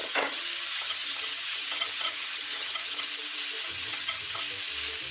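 Romanesco broccoli florets and strips of smoked salmon sizzling in a frying pan, stirred with a spatula. The steady sizzle drops away abruptly just before the end.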